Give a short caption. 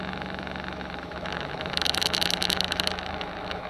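Rental go-kart engine running under throttle, heard from the kart itself, its pitch rising and falling with speed through the corners.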